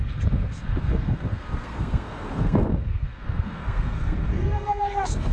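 Car interior driving noise: a loud, steady rumble of road and engine heard inside the cabin, with wind buffeting the microphone. A brief pitched vocal sound, like a short hum, comes about four and a half seconds in.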